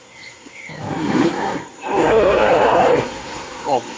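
A bear roaring twice: a shorter roar about a second in, then a louder, longer one.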